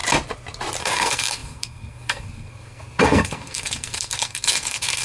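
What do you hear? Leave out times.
Plastic shrink wrap being torn and crumpled off a trading card box.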